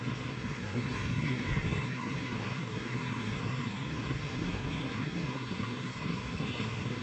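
Steady noise inside a car: the low rumble of the running engine with an even hiss over it.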